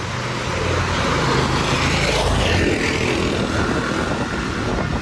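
A motor vehicle passing close by: a low engine hum and road noise that swell to a peak about two seconds in, then fade.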